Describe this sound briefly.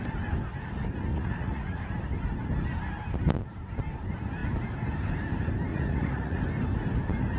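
A large flock of geese honking, many calls overlapping into a continuous chorus.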